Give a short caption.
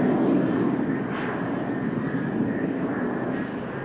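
Boeing 737-800's twin CFM56-7B turbofans at takeoff power, a steady jet rumble with a faint whine on top, slowly fading as the airliner moves away.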